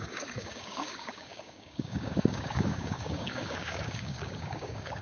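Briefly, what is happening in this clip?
Wind buffeting the microphone over small sea waves washing up on a sandy shore.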